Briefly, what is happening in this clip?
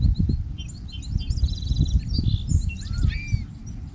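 Several songbirds calling and singing, with short chirps, a brief trill and slurred whistled notes, over loud, irregular low rumbling of wind on the microphone.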